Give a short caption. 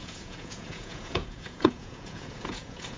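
Plastic monitor stand being pushed into the clip mount on the back of a monitor: a handful of sharp clicks and knocks.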